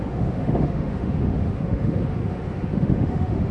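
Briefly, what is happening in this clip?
Wind buffeting the microphone over the steady hum of the container ship NYK Fuji's machinery as it passes, with a few held tones that fade in and out.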